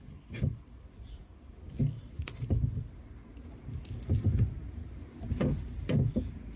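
Hand crimping tool squeezing a ring terminal onto a wire, with small handling clicks and rustles; two louder clicks about half a second apart, about five and a half seconds in.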